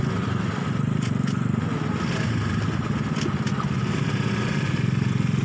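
Quad bike (ATV) engine running steadily at low revs, with no revving.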